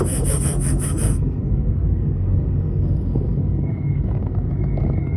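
A rubbing scrape lasting about a second near the start, then faint steady low background noise.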